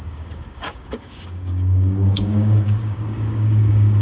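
A steady low engine hum, like a nearby motor vehicle running, growing louder about one and a half seconds in. A few sharp clicks come from the hex wrench working the stock bolt of the shotgun.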